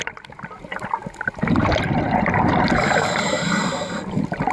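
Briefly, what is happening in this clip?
Underwater audio from a camera in its housing as a freediver swims: rushing, gurgling water that swells and fades in several waves, with many scattered clicks and knocks.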